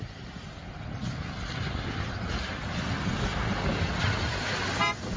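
A car driving through standing floodwater, its tyres hissing and splashing louder as it comes up and passes, over a steady low rumble. A brief high-pitched chirp near the end.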